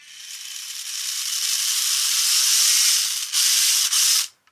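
Micro RC drift car's small electric motor and geared drivetrain whirring under throttle. It grows steadily louder over about three seconds as the throttle is squeezed further, breaks off briefly, runs again, then cuts off near the end.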